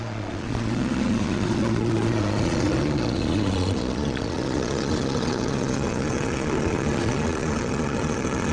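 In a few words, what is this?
car engine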